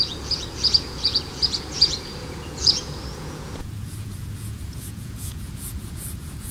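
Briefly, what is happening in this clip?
Small birds chirping in short repeated phrases.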